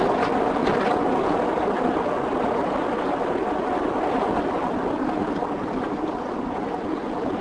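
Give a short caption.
Car driving along a country road, heard from inside the car: steady engine and tyre noise with a faint low hum.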